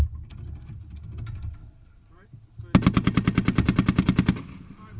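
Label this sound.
machine gun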